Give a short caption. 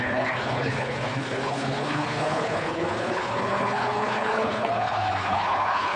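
Several race-car engines running and revving as ski cars, with steel plates welded under their rear rims, slide around the track.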